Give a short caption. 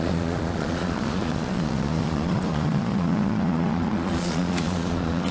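A steady low mechanical hum, like a running engine, with humming tones that shift slightly now and then, and a few faint ticks.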